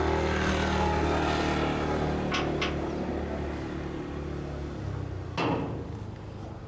岐頭碼頭, Baisha Township - In the dock
In the dock
Zoom H2n MS+XY
Penghu County, Baisha Township, 22 October 2014, 10:26